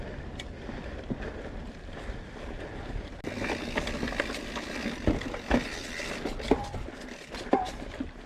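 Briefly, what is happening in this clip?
Scott Spark RC mountain bike being ridden over a dry dirt trail: tyres rolling on dirt and stones, with many sharp clicks and rattles from the bike over bumps.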